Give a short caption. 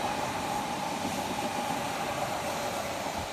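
Odakyu 7000 series LSE Romancecar electric express train running through the station without stopping.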